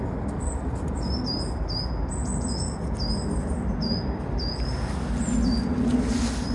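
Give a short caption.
Small birds chirping in woodland: many short, high calls repeated irregularly at two pitches, over a steady low background rumble.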